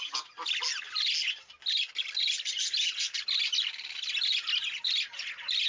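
Budgerigars chattering: a dense, continuous stream of quick high chirps and warbles, with a run of rapid repeated lower notes in the first second.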